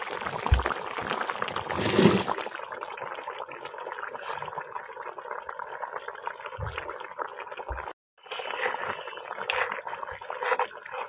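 Fish curry bubbling and sizzling in a pot over a wood fire, a dense steady crackle of simmering with a brief break about eight seconds in.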